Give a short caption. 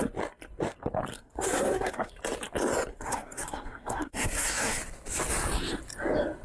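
Close-miked eating of thick noodles: repeated wet slurps and chewing in irregular bursts, with chopsticks now and then scraping the ceramic bowl.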